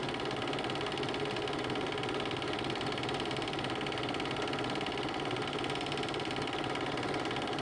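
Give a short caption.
Film projector running: a steady mechanical whirr with a fast, even clatter and no change in pitch or loudness.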